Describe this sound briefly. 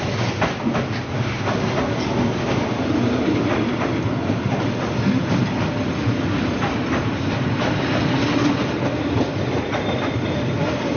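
Vietnam Railways passenger carriages rolling past at very close range: a steady rumble of steel wheels on rail, with scattered sharp clicks and clatter as the wheels cross the rail joints.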